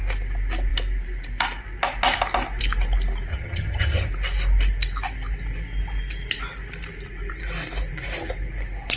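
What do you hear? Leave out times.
Close-up chewing and mouth sounds of someone eating cooked wood larvae with rice, with many small sharp crunches and clicks scattered throughout.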